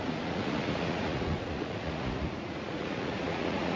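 Steady rushing of moving water, a shallow river running over stones into the sea surf, with some wind on the microphone.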